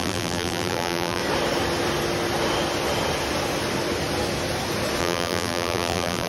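Steady machine noise of a brewery bottling line, with its machines and crate conveyors running: an even din with a faint steady hum through the first half.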